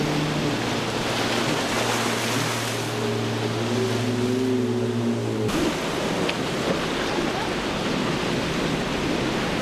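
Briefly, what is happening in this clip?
Boat engines running over wind and surf, with a steady low hum and wavering engine tones.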